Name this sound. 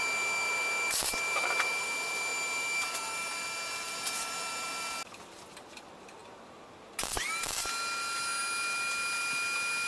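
MIG welder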